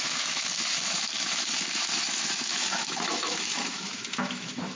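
Vegetables frying in a hot paella pan on a grill, a steady crackling sizzle as the onions begin to caramelize. A few clicks and scrapes come a little after three seconds in, and the sizzle grows fainter near the end.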